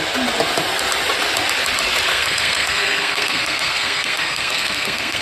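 OO gauge Hornby Terrier model tank engine hauling five bogie coaches past, with a steady whirr of motor and wheels on the rails and many light, rapid clicks. It grows louder as the train passes close, then eases off near the end.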